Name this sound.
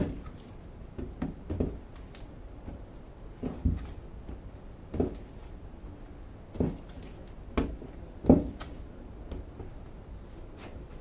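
dough kneading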